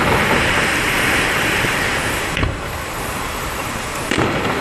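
Aerial firework shells bursting: a sharp bang about two and a half seconds in and a louder bang near the end, with a steady hiss between them.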